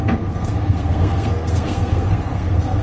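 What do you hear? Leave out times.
Steady low hum of a glassworking furnace's burner and blower, with a few light clicks of metal tools against the glass.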